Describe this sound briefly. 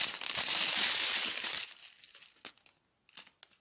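Small clear plastic bags of diamond painting drills crinkling as they are handled.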